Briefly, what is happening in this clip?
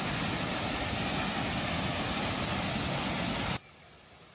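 Waterfall pouring into its plunge pool: a loud, steady rush of water.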